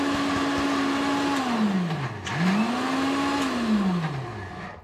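Electric mixer grinder with a steel jar grinding green peppercorns and garlic into a paste. The motor runs at a steady pitch, is switched off about one and a half seconds in and winds down, starts again at once, then winds down a second time and stops shortly before the end.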